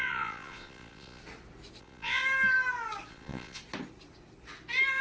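A cat meowing three times, about two and a half seconds apart. Each meow is about a second long and rises then falls in pitch.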